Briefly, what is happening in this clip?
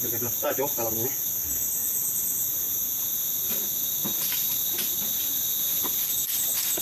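Steady high-pitched buzzing of forest insects.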